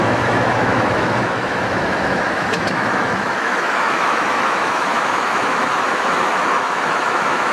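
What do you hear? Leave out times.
Steady road noise of a car driving along a busy main road, heard from inside the car: an even rush of tyres and passing traffic.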